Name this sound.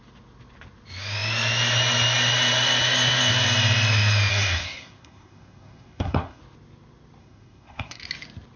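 power tool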